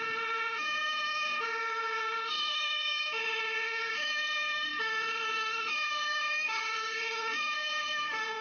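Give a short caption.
Street noise.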